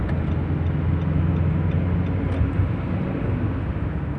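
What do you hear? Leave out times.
A car driving, heard from inside the cabin: a steady low engine and road hum whose pitch shifts up and down as the car changes speed, with a few light clicks and knocks.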